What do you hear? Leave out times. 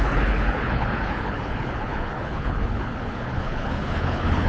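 Road traffic on a town main street: a steady hiss of passing cars' tyres and engines, swelling louder several times as vehicles drive by.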